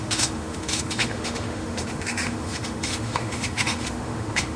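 Light, scattered clicks and scrapes of a hand tool being worked into the port of a ported Harley-Davidson Twin Cam cylinder head, over a faint steady hum.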